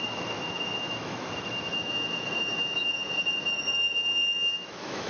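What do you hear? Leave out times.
Metro-North electric commuter train braking to a stop.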